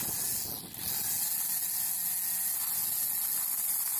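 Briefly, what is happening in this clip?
Stihl FS 91 R string trimmer running at high throttle, its spinning nylon line whirring as it cuts grass along a concrete walk edge. The throttle eases off briefly a few times.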